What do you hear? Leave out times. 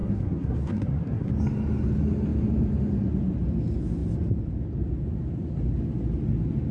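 Engine and road rumble of a vehicle driving slowly, heard from inside its cabin, with faint engine tones over a steady low rumble.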